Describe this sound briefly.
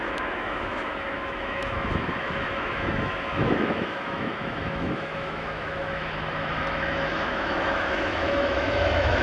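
Airbus Beluga XL's twin Rolls-Royce Trent 700 turbofans as it touches down and rolls out.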